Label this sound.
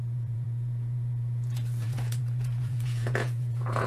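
book pages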